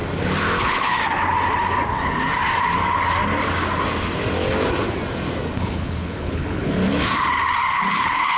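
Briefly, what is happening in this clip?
Ford Mustang GT with a 5.0 V8 drifting: the rear tyres squeal in long spells that break off and start again several times, over the engine revving up and down.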